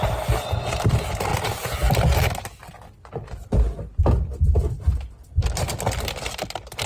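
Cardboard box being opened and handled, with rustling flaps and a louder bump about two seconds in, then the clear plastic bag around a new leather baseball glove crinkling steadily as it is lifted out and handled over the last few seconds.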